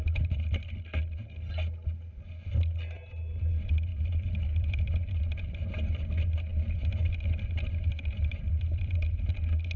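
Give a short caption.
Mountain bike ridden over a rough frozen forest trail, heard from a handlebar-mounted camera: a heavy, steady wind rumble on the microphone, with tyre noise and frequent knocks and rattles from the bike over bumps.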